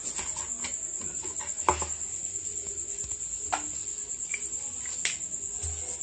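A steady high-pitched insect trill, like a cricket's, with a few soft knocks.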